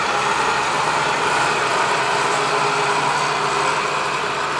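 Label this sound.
combine harvester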